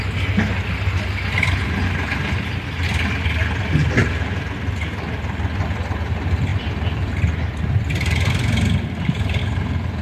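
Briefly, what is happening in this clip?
Diesel tractor engine running steadily with a low, even hum while it backs a trolley loaded with soil.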